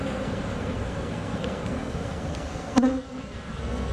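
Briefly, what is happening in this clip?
Honey bees buzzing steadily from an open nucleus hive.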